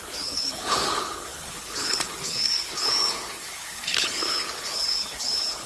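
A bird calling faintly: short, high, arched whistles repeated in quick runs of two or three, over soft outdoor background hiss.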